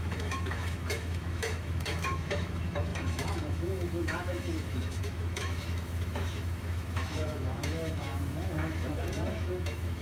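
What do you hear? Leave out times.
Metal spatula scraping and clacking on a flat steel griddle (tawa) as eggs and masala are chopped and mixed, over the sizzle of the frying eggs.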